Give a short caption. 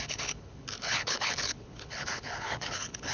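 Paint marker drawing on paper: irregular scratchy strokes of the tip across the page.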